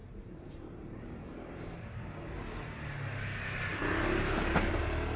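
A motor vehicle approaching and passing close by: its engine and tyre noise swell over about four seconds to a peak near the end. A sharp knock comes at the loudest moment.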